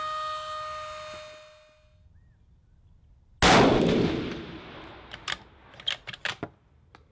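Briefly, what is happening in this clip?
Small clicks of cartridges being handled and loaded into a rifle magazine.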